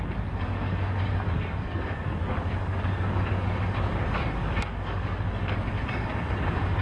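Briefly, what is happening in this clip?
Freight train of covered hopper cars rolling across a steel girder overpass: a steady rumble of wheels with a low hum and scattered rail clicks.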